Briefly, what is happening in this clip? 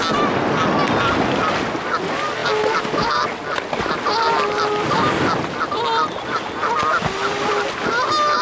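A flock of Canada geese honking over and over, many short overlapping calls, with water splashing as birds bathe and beat their wings on the surface.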